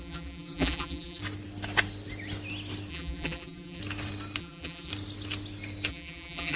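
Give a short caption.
Small irregular clicks and crackles of thin bamboo strips being bent and woven by hand, over a faint steady hum.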